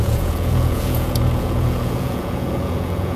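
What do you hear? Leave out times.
Sailing yacht's inboard diesel engine running in reverse at low revs to stop the boat, a steady low drone.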